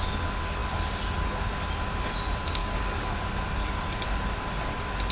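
Computer mouse left button clicking: three quick pairs of clicks, about a second apart, over a faint steady background hum.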